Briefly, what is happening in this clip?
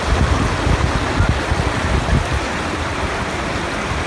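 Steady rush of a shallow river running over stones.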